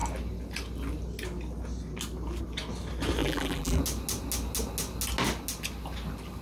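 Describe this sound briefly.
Metal chopsticks clicking against a ceramic bowl in quick clusters while picking up food, with chewing between.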